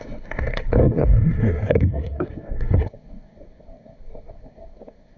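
Underwater water noise and knocks on the camera housing and spear, loud and rough, while a speared tilapia is handled on the shaft. About two and a half seconds in it cuts suddenly to a much quieter, muffled underwater swim with a few faint knocks.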